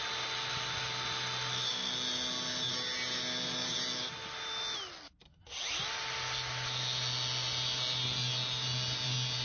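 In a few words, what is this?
angle grinder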